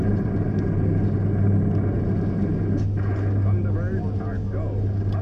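R.G. Mitchell Thunderbirds 2 coin-operated kiddie ride running: a steady low hum from its motor, with faint voices over it.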